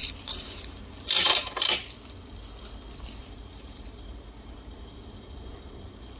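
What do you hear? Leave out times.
Metal snap hooks and buckles on two dog seat-belt tethers clinking and jingling as they are handled: a run of small clicks.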